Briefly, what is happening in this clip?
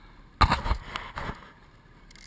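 Handling knocks from fishing gear in a small aluminium boat.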